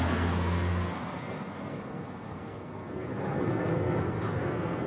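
Vehicle rumble: a low engine hum that drops away about a second in, then a broad rumble of passing traffic or an aircraft that fades and builds again.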